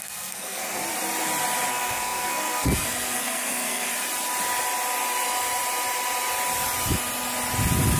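Hand-held hair dryers running steadily on their highest setting, a Panasonic EH-ND18A and a Philips HP8126 blowing side by side for an airflow comparison: a steady rush of air with a whine on top. A few brief thumps break in, and a louder low rush comes about eight seconds in.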